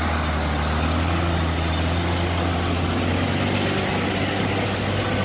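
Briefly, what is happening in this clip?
Diesel engine of a Tata truck running as the truck crawls through muddy water, growing louder as it nears.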